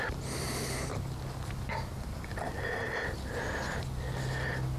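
Small knife cutting into grapefruit rind, giving a few faint clicks, with a sniff through the nose about half a second in.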